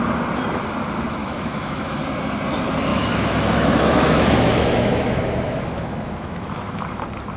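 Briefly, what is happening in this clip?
A vehicle drives slowly past.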